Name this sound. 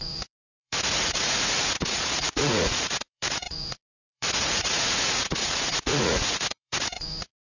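static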